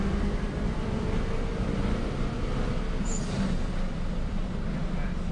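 Turbocharged 16-valve engine of a VW Polo G40, heard from inside the cabin, running hard at speed with its note climbing slightly. A brief hiss comes about three seconds in, and near the end the engine note drops as the revs fall.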